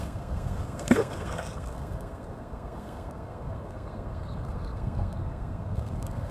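A barbel rod being cast: a single sharp swish about a second in as the rod whips forward and the line shoots off the reel, over a low steady outdoor rumble.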